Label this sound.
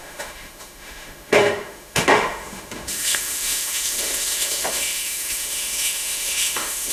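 water tap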